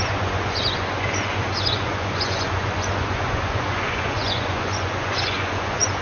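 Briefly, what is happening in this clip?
Small birds calling with many short, high chirps, faint and scattered, over a steady hiss and a constant low hum.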